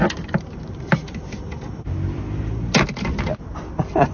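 A few sharp clacks and knocks from a fibreglass sail batten and a hand tool being handled on the boat's deck: one just after the start, one about a second in, a loud one about three seconds in, and a quick run of them near the end.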